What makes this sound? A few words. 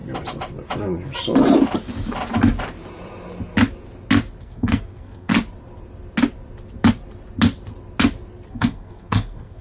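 trading cards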